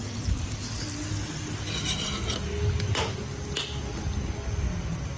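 Metal ladle and spatula stirring chicken pieces in thick sauce in a large metal wok, rubbing and scraping against the pan, with two sharp clinks of metal on metal about three and three and a half seconds in. A low steady rumble lies underneath.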